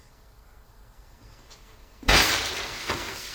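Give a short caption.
A sharp knock.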